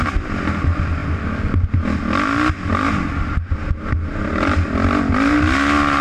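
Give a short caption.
Dirt bike engine heard from the bike itself, revving up and falling back again and again as the rider accelerates and eases off, with frequent knocks and rattles as the bike hits bumps.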